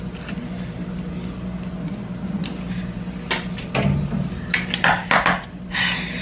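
Metal spoon clinking and scraping while scooping avocado flesh into a plastic bowl: a few sharp knocks about four and a half seconds in, then a short scrape. A low steady hum runs underneath.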